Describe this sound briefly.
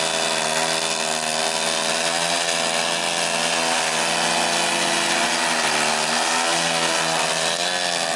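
Two large-scale radio-controlled aerobatic planes' two-stroke gas engines running together, their pitch rising and falling with the throttle as the planes hover nose-up.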